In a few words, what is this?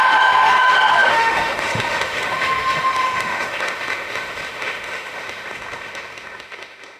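audience applause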